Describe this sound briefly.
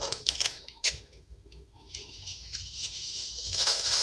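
Sticky-backed Chalk Couture silk-screen transfer being peeled off a painted board.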